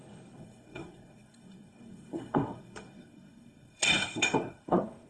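Ceramic dinner plate and a metal serving spoon clinking on a wooden counter: a few light clinks, then a louder clatter about four seconds in as the plate is moved and set down, and another short one about a second later.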